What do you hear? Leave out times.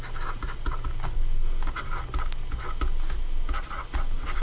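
A stylus writing short letters and commas on a pen tablet: a series of brief scratches and taps over a steady low hum.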